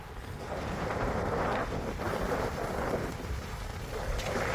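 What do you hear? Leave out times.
Wind buffeting the camera's microphone on a fast-moving bicycle: a low rushing rumble that swells and eases several times.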